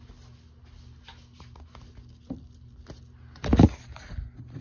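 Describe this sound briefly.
Rustling and several sharp knocks from a phone being handled and moved close to its microphone, over a steady low hum.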